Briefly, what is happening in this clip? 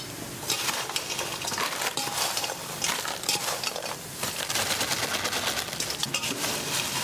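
French fries tossed and tipped into a stainless-steel mixing bowl, rattling and clattering against the metal in irregular bursts, over a steady low hum of kitchen equipment.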